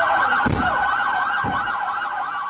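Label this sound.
siren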